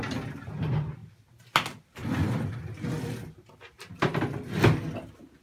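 Shuffling and rustling movement noises with two sharp knocks, one about a third of the way in and one near the end.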